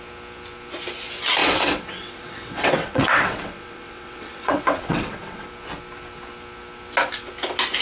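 A small wooden stool frame being handled and measured on a wooden workbench: scattered wooden knocks and scrapes with a sharp click about three seconds in, over a faint steady hum.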